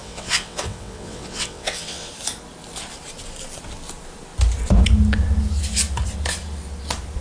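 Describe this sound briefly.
Tarot cards being dealt and laid out one by one on a hard tabletop: faint, irregular clicks and slides of card on card and on the table.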